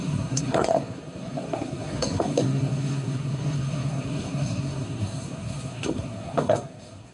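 Metal clinks and knocks of an aluminium motorcycle quick-throttle housing being handled on a workbench, with two sharper knocks, one about half a second in and one near the end, and a few light clicks between. A steady low hum runs underneath.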